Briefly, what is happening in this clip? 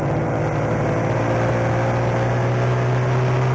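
1972 Ski-Doo TNT 440's two-stroke twin engine running loudly as the sled rides along, a steady drone whose pitch climbs slowly.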